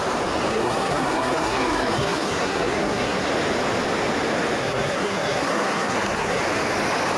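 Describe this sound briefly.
Ocean surf breaking and washing up the beach.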